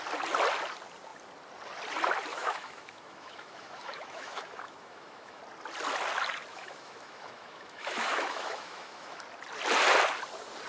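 Small waves washing onto a sandy beach, a swell of surf rising and falling about every two seconds.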